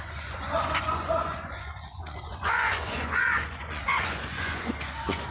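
Crow cawing three times in quick succession about halfway through, over faint background.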